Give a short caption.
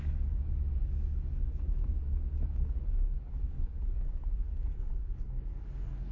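Jeep Gladiator Rubicon driving off-road: a steady, heavy low rumble of engine and drivetrain.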